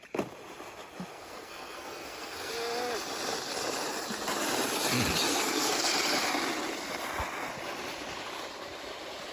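Snowboard sliding over snow, a scraping hiss that builds to its loudest in the middle and then eases off. Two sharp knocks right at the start.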